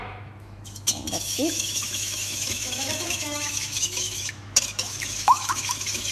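Wire balloon whisk beating a thin milk, egg and cream mixture in a stainless steel bowl: a couple of knocks of the whisk on the bowl, then steady fast whisking from a little over half a second in.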